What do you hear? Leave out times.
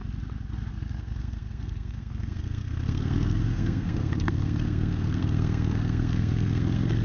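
Harley-Davidson Sportster 883 Superlow's air-cooled V-twin running at low speed.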